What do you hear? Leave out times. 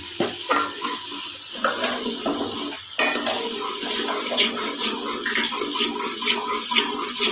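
Sliced onions sizzling and crackling in hot oil and ghee in an aluminium pot, with a ladle stirring and clinking against the pot.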